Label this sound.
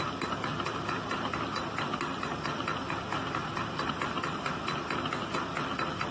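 Stirling engine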